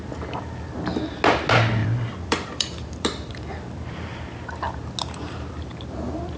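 Someone eating champorado with a metal spoon from a ceramic bowl: two sharp knocks about a second in, then a few lighter clinks of the spoon on the bowl and soft chewing.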